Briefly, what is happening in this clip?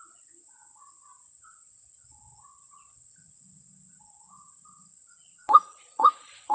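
White-breasted waterhen (ruak-ruak) calls.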